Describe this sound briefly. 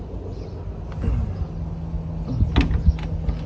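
A metal wrench clinks and scrapes against the oil drain plug under a Kawasaki Bayou ATV's engine as the plug is snugged up.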